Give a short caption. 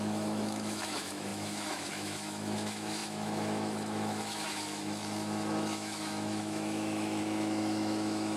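Electric chaff cutter and grain crusher running under load, its motor humming steadily while the cutter blades chop green stalks fed into the inlet.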